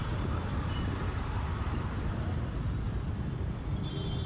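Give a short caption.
Motorcycle engine running with wind rush on the microphone while riding through traffic, and vehicle horns honking.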